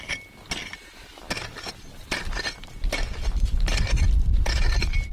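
A prospecting pick striking and scraping into hard stony ground, repeated strokes a little under a second apart, digging out a metal detector target.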